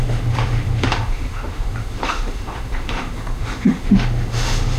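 A person chewing a mouthful of hot grilled octopus seasoned with salt and pepper, with irregular soft mouth clicks and smacks over a steady low hum. There are two brief louder low sounds about four seconds in.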